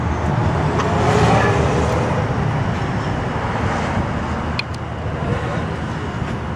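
Steady outdoor traffic noise with a low, constant vehicle hum, and a few faint clicks.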